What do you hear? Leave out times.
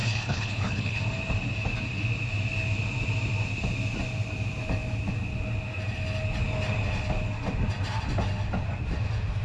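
Seibu 001 series Laview limited express electric train pulling out of the station and running past, a steady rumble with wheels clacking over rail joints.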